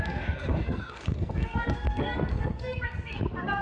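Several voices overlapping in a crowd, none clearly words, over low thumps and rustle from a handheld phone being carried as its holder walks.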